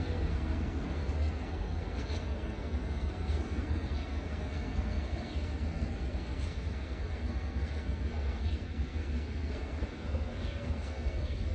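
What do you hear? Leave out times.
FlixTrain passenger train, hauled by an electric locomotive, rolling past: a steady heavy rumble with scattered clicks of the wheels over the rails, gradually getting quieter.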